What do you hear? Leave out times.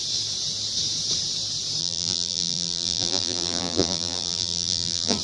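Steady high-pitched drone of insects.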